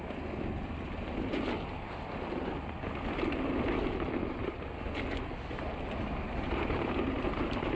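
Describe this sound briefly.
Mountain bike rolling down a trail: an uneven rumble of tyres over the ground, swelling and easing, with wind buffeting the microphone and a few sharp rattles.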